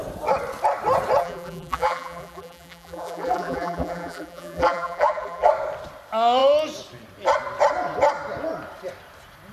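German shepherd dog barking in several quick runs, with one longer drawn-out yelp about two-thirds of the way through.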